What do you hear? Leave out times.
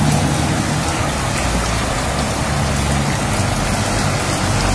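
Heavy rain falling on a flooded street: a steady hiss of rain on water.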